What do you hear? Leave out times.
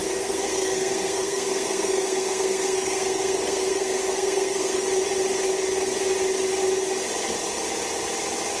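KitchenAid tilt-head stand mixer running steadily as it beats milk into a butter and egg-yolk cake batter.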